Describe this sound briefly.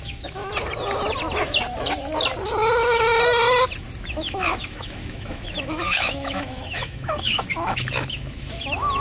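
Flock of hens clucking as they peck at feed, with chicks peeping in many short high notes.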